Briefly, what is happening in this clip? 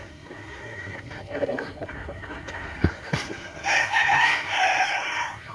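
Gamefowl roosters crowing.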